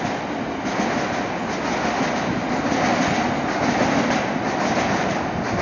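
A passenger train passes along a raised embankment, with the steady rumble of its wheels on the rails.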